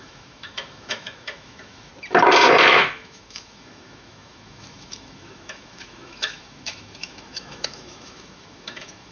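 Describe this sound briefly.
Steel spanners clicking and clinking on the rocker arm pivot nut and lock nut of a Honda GX engine as the valve clearance is reset. Irregular light metallic ticks.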